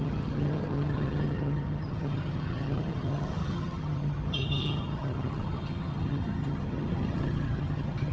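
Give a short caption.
Street traffic running steadily.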